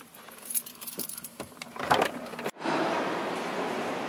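Irregular clicks and light rattles of things being handled inside a car, then a sudden cut, about two thirds of the way in, to a steady background hiss.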